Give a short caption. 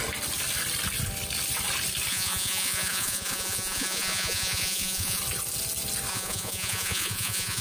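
Bore-well water gushing steadily from a pumped hose into a cement tank.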